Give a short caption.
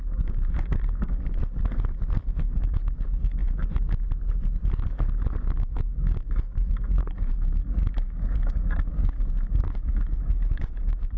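Mountain bike riding down a rough dirt trail: a steady low wind rumble on the microphone with constant small clicks and rattles as the bike goes over bumps and stones.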